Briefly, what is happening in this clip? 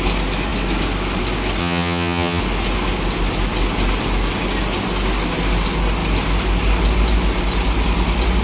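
Heavy truck engine idling steadily.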